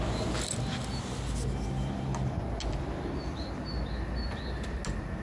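Low rumble of wind on the microphone, with a few sharp light clicks, the loudest about four and a half seconds in, and faint short high chirps of distant birds.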